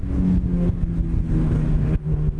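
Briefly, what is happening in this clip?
1982 Suzuki GS1100E's air-cooled inline-four engine running under way at a steady cruise. Its note dips and picks up again a few times with changes of throttle.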